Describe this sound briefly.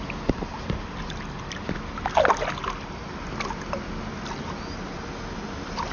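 Steady low rush of flowing river water with intermittent splashes and sloshing near the bank.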